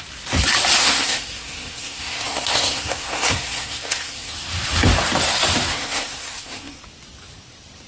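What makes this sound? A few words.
rustling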